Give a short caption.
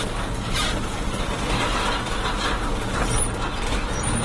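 Heavy truck crane's Nissan Diesel PF6TB diesel engine running under way, heard from inside the closed cab, its note shifting with throttle and gear changes over steady road noise.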